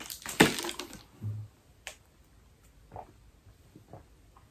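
A plastic drink bottle being handled and its screw cap twisted off: a few sharp clicks and taps in the first second, then faint small sounds while it is drunk from.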